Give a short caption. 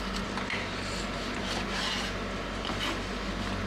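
Kitchen knife slicing tomatoes on a wooden cutting board.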